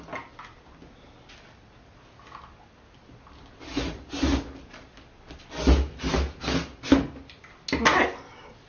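Rotary cutter slicing through fabric along an acrylic quilting ruler on a cutting mat: a series of rasping strokes that start about three and a half seconds in and go on for some five seconds.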